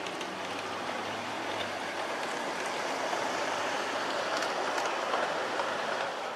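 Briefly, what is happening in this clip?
G-scale model passenger train rolling along garden-railway track: a steady rattling rush of wheels on rail that swells as the train runs close by, with a few sharp clicks over rail joints.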